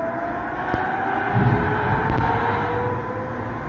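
Distant air-raid siren wailing, its tone slowly rising in pitch, with a sharp double click about two seconds in.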